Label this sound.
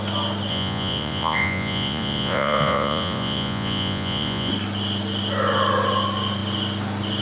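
cricket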